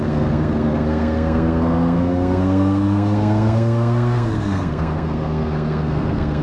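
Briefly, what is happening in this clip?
Scooter engine pulling through traffic. Its pitch climbs as it accelerates.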